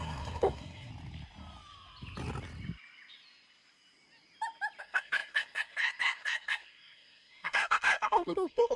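A tiger's low growl for about the first three seconds, then, after a short lull, a monkey's rapid runs of high-pitched arching calls, about six a second, in two bouts.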